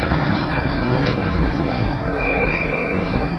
Soundscapes > Nature
This is a sound extracted from my original video that captures the raw beauty and authenticity of everyday suburban nature: 🌳 A mix of trees gently dancing in the wind ☁️ Swiftly moving clouds, with sunshine rising and falling on the leaves 🐦 Birds perching and singing throughout 👩‍👦 Kids and mom playing in the garden 🚗 Passing cars on the nearby road 🚉 Ambient sounds from the tram station close by 💨 Strong wind rustling through the trees 🚁 A helicopter passing overhead 🐄🐎 Various animal sounds — birds, cows, horses, and more Enjoy this 3:30 hours of uncut, unedited ambience filmed from a balcony overlooking a suburban, forest-like backyard with my phone (Samsung Galaxy s22). Whether for relaxation, study background, sleep ambience, or simply mindfulness, this sound provides an authentic slice of suburban life with forest vibes. Thank you and enjoy!